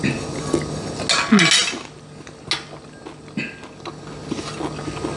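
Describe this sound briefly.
Fork and spoon clinking and scraping on a ceramic plate while eating, in scattered light clicks.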